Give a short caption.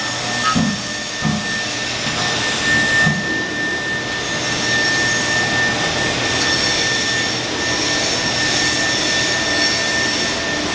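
Five-axis CNC router's HSD spindle running at high speed and carving a foam block: a steady high whine over a constant cutting hiss. A few short knocks sound now and then as the head moves.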